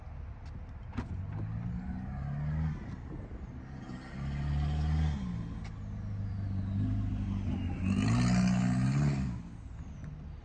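Motor vehicle engine running, its pitch rising and falling in several swells, the loudest about eight and a half seconds in.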